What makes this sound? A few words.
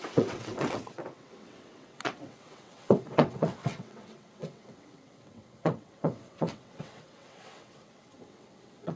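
knocks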